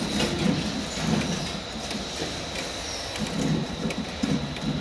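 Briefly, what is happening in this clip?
Conveyor-belt fryer running: an even hiss of oil frying the rice cakes, a thin steady high whine from the machine, and irregular low rumbles from the belt drive.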